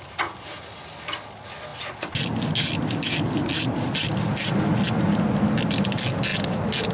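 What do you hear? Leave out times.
A few light metal taps and clicks.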